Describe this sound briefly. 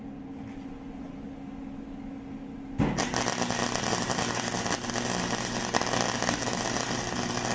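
A steady hum.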